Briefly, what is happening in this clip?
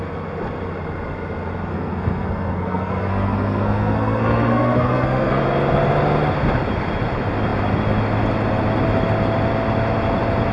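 Honda Gold Wing motorcycle engine running on the move.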